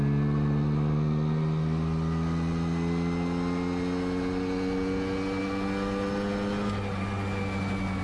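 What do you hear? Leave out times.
Moped engine running and revving.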